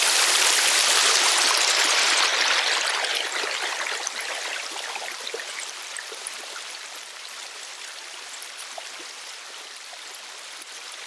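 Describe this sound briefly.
Rushing water of a river running over rapids.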